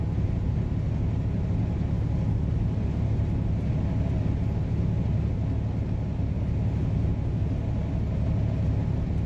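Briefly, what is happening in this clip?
Steady drone of a truck's engine and tyre noise heard inside the cab while cruising at highway speed, a low, even rumble that does not change.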